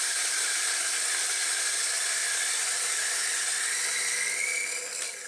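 Latina 600N (Feima 600N) electric flat-burr coffee grinder grinding 20 g of coffee beans at setting 3.5: a loud, steady whir with a whine that rises slightly in pitch near the end. About five seconds in, the motor is switched off and spins down to a stop.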